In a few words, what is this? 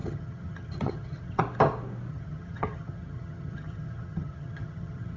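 object handling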